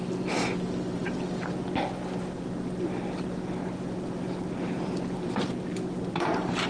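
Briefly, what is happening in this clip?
Metal kitchen tongs picking up strips of crisp bacon and setting them down on paper towels: a few short clicks and scrapes.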